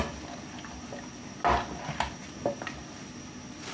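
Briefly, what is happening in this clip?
A jar knocking and tapping on a floured cutting board as it is used to roll and press out rounds of dough.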